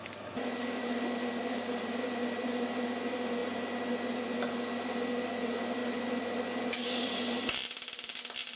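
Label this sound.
TIG welder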